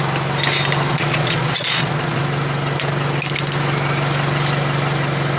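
Short metallic clinks and taps of hand tools, a socket on an extension and a ratchet, being handled against each other. The loudest clink comes about two seconds in, with a few lighter ones around three seconds. A steady low hum runs underneath.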